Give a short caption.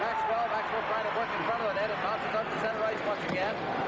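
Arena crowd at a live ice hockey game: many voices shouting and cheering at once, steady throughout, with occasional knocks of stick and puck.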